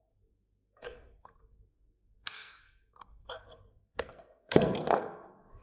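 A few sharp clicks and knocks from a switch being worked and a magnetic jumper, a coil of wire on a cardboard tube, snapping off a neodymium magnet. The loudest knock, about four and a half seconds in, rings briefly as the coil lands on the wooden table.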